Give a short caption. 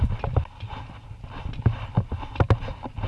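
Bicycle rattling and clattering as it rides over a rough, stony dirt road: irregular sharp knocks as the bike jolts over stones and ruts, over a steady low rumble.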